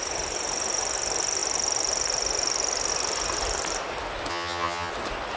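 A steady, high-pitched, insect-like reeling trill that cuts off suddenly about three and a half seconds in, followed by a few faint scattered clicks.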